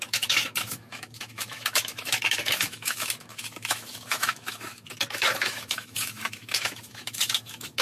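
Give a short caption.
Hot Wheels blister packs being ripped open by hand: irregular crinkling, crackling and tearing of the plastic and card, with small clicks.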